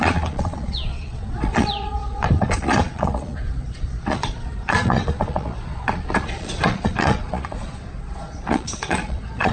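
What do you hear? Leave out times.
Gear lever of a restored BMW manual gearbox being worked by hand, giving irregular metallic clicks and clunks as it is moved through the gears, along with the rubber shifter boot being pressed and seated around it.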